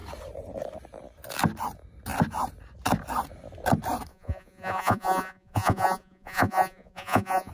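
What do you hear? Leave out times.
Kitchen knife chopping green peppers on a wooden cutting board.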